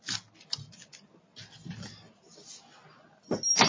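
Scissors cutting a small piece off a roll of clear plastic frisket film with paper backing: a few short snips, then a louder stretch of cutting and rustling film near the end.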